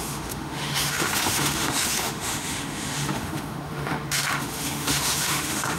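Paper page of a picture book being turned by hand: soft rustling, then a louder swish about four and a half seconds in as the page sweeps over, and a short tap near the end as it settles.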